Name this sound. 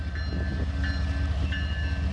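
freight train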